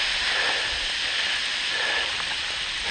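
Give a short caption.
Wind blowing on the microphone outdoors.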